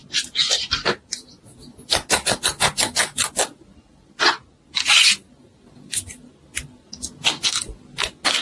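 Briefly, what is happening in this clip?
Hands handling modelling clay and its plastic tools: scattered clicks and taps, with long stretches of rough tearing-like noise.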